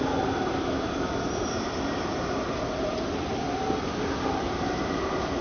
Vila Santos, São Paulo - State of São Paulo, Brazil - Howler Monkeys and Cicadas
Howler monkeys at distance and cicadas.